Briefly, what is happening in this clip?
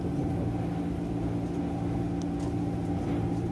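KRL Commuter Line electric train running, heard from inside the car: a continuous rumble with motor whine.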